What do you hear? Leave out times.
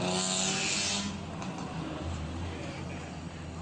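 Rally cars driving down through a hairpin one after another, their engines revving up and dropping back as each takes the bend.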